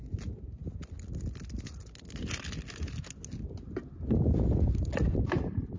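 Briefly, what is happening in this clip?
Chinese cleaver slicing an onion on a wooden cutting board: a single knock early.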